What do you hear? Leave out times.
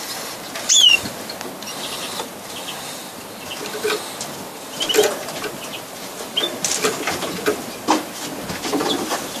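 Agate opal canary hen giving short, upward-sweeping chirp calls at irregular intervals, with bursts of rustling and wing flutter as she moves about the cage.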